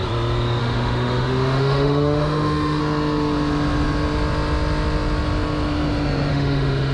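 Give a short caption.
Triumph Street Triple RS's inline three-cylinder engine running under way, its pitch rising and falling with the throttle.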